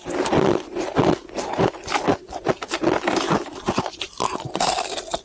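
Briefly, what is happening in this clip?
Chunks of ice being bitten and chewed close to the microphone.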